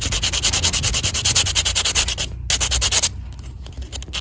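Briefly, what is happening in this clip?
Small piece of walrus ivory being filed by hand against a flat abrasive, a fast back-and-forth rasping hiss in long runs broken by several brief pauses.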